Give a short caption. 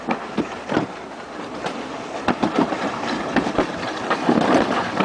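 Plastic sled sliding down a concrete toboggan chute: a continuous scraping rumble with frequent sharp knocks.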